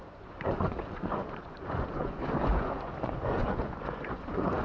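Mountain bike riding fast down a wet, muddy forest trail: wind buffeting the on-board camera's microphone, tyres on wet ground, and the bike rattling and knocking over roots and bumps.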